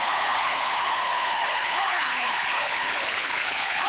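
Studio audience applauding, with voices over the clapping.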